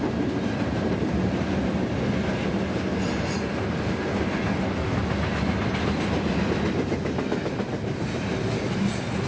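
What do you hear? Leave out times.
Loaded double-stack intermodal well cars rolling past with a steady rumble of steel wheels on rail. High-pitched wheel squeals come and go.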